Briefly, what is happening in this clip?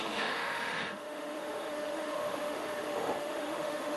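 Wood lathe running with a steady hum, a turning tool scraping against the spinning wooden blank in several short passes.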